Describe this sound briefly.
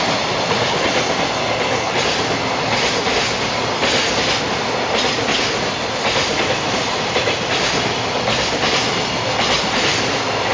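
Container flatcars of a freight train rolling past at speed, their wheels clattering over the rail joints in a run of rapid, irregular clicks.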